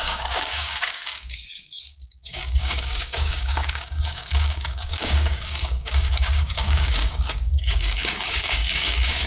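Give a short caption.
Thin white plastic wrapping crinkling and rustling as it is handled and pulled open, with a few sharp clicks and crackles.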